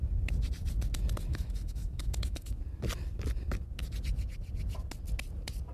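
Wind buffeting the microphone in a steady low rumble, with irregular scratching and clicking handling noise scattered through it.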